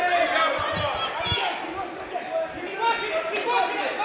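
Voices calling out from around the cage over a fighters' clinch, with several dull thuds in the first second and a half from bodies and strikes in the clinch.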